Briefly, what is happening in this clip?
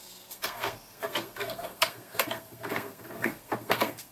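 A two-part flash hider (aluminium outer shell over a steel inner cone) being screwed by hand onto a rifle's threaded muzzle.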